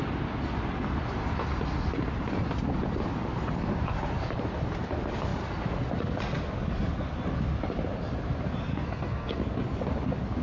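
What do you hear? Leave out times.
Fireworks and firecrackers going off all over the neighbourhood: a steady stream of irregular bangs and pops at many distances, one after another.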